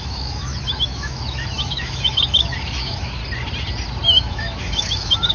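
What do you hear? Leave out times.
Outdoor bush ambience fading up from silence.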